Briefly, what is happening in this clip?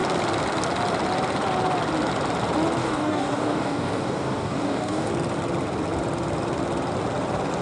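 Engines of wooden fishing boats running steadily under way: a drone that wavers slowly up and down in pitch over a constant rushing noise.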